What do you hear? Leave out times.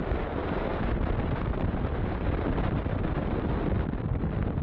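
Wind buffeting the microphone: a loud, steady rushing noise, heaviest in the low end, with no other sound standing out.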